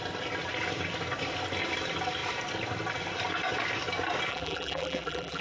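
Water from a garden hose pouring steadily into a rubber tub of water, with a few light knocks in the second half, the sharpest about four and a half seconds in.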